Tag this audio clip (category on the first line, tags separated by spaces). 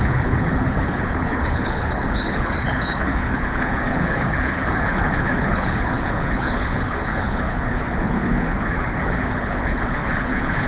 Soundscapes > Nature
artistic-intervention data-to-sound nature weather-data